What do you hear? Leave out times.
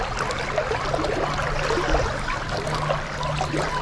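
River water running and burbling over a shallow, rocky riffle, a steady flickering rush.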